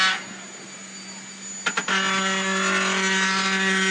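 Concrete vibrator running with a steady high hum while consolidating concrete in the ICF wall forms. It drops to a quieter hum just after the start, a couple of clicks come about two seconds in, and then it returns to full strength.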